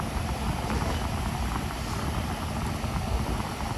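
A small freezer's condensing unit running steadily close up: a Secop (Danfoss) TF4CLX hermetic compressor and its condenser fan, giving a steady low hum with a wash of air noise.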